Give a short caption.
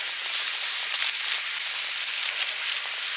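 Nylon tent fabric and poles being handled at speed while the tent is pitched: a steady, high crackling rustle with scattered small clicks.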